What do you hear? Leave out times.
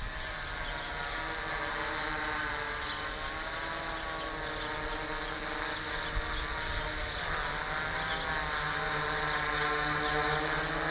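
Quadcopter's electric motors and propellers buzzing in flight, the pitch wavering up and down as the motors keep correcting. This is a DJI Naza-controlled multirotor circling in GPS mode: the toilet-bowl drift caused by uncompensated magnetic declination. Low rumble, likely wind on the microphone, runs underneath.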